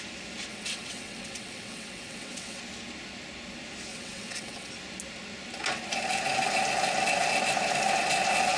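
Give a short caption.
7x16 mini lathe running with a steady hum.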